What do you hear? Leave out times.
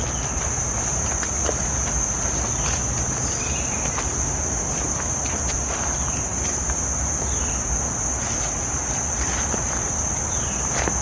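Steady, high-pitched trilling of insects in late-summer woods, unbroken throughout, with a few light footfalls on leaf litter.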